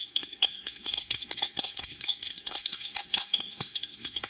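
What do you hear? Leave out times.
A stirring rod clinking and scraping rapidly against a glass dish as an oil and water mixture is stirred vigorously to form the cold cream emulsion.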